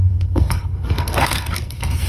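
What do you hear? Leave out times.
Hardcover picture book being handled: its pages and cover rustle and crinkle as the book is closed and turned over on a table, with a few short knocks of the cover.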